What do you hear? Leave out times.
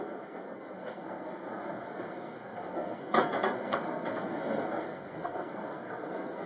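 Candlepin bowling alley din.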